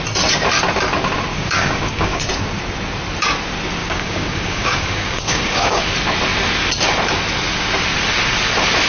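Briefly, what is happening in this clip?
A spatula stirring and scraping moringa (drumstick) leaf saag around a metal kadhai, with frequent sharp clicks against the pan, over a steady frying sizzle on a low flame.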